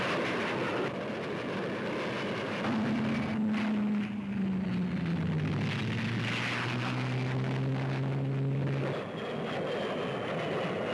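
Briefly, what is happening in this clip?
De Havilland Vampire jet fighter in flight, a steady rushing engine noise throughout.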